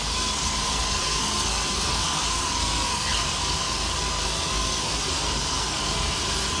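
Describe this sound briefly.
Steady rushing hiss.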